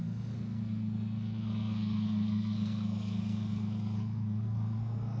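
Lamborghini Aventador SVJ's naturally aspirated V12 running at low revs as the car rolls slowly away: a steady, deep engine note that shifts slightly in pitch near the end.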